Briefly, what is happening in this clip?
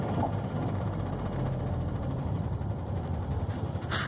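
Engine and road noise heard from inside a moving vehicle in city traffic, a steady low hum.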